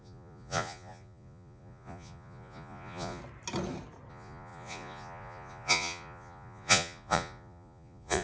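Metal spoon scraping and knocking against a stainless steel pot as saucy chunks of chicken are spooned through a canning funnel into a glass jar, with wet plops of meat and sauce. A scattering of separate clinks, the sharpest about five and a half and six and a half seconds in.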